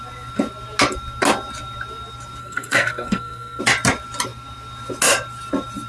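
AA batteries being pressed into a trail camera's plastic battery compartment: a string of irregular sharp clicks and taps, the sharpest a little past halfway.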